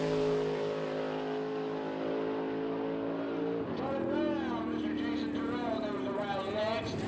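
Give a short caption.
Drag car engines at high revs.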